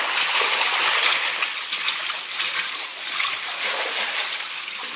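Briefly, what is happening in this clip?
Water trickling and splashing steadily in an otter pool, swelling louder now and then.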